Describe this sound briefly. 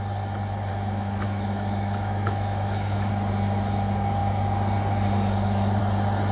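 Steady low electrical hum of bench equipment running.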